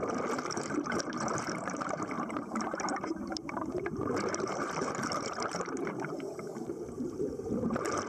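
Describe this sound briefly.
Underwater bubbling and gurgling of scuba divers' exhaled air bubbles rising past the microphone.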